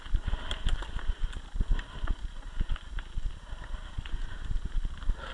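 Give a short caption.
Mountain bike climbing a dry gravel track: tyres crunching over loose stones, with irregular clicks, knocks and rattles and a steady low thumping on the camera's microphone.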